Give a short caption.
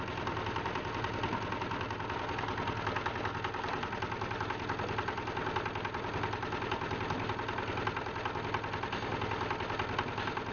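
Tuber washing machine running: its drive engine and turning perforated stainless-steel drum with rotary brushes make a steady mechanical din, and water sprays over the tubers.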